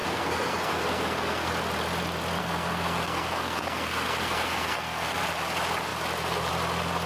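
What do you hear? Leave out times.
Ford 640 tractor's four-cylinder gasoline engine running steadily as the tractor is driven.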